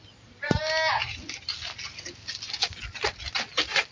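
A goat bleats once about a second in, a short wavering call, followed by scattered light clicks and taps.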